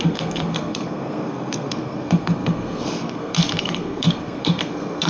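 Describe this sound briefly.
Typing on a computer keyboard: short runs of quick keystrokes with pauses between them.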